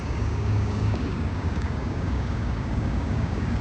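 Steady low rumble with a faint hiss of background noise and no distinct events.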